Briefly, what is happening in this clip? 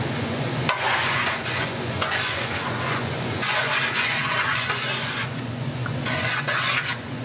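Food being stir-fried in a large pan: sizzling, with the scrape and clink of metal utensils coming in irregular bursts over a steady low hum.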